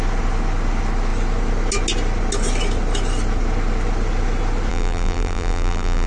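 A steady low hum, with light clinks of dishes: a few in quick succession a little under two seconds in and one more near the end.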